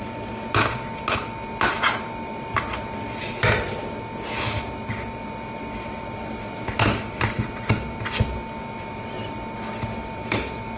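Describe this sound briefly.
Metal tongs clicking and tapping against a steel ice cream roll plate and a paper cup as rolled ice cream is picked up and set in the cup: scattered light clicks and scrapes at an irregular pace. A faint steady hum runs underneath.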